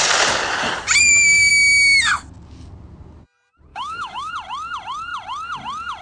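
A loud sudden bang, followed by a high held scream, then after a brief silence a siren whose pitch sweeps down and snaps back up about three times a second.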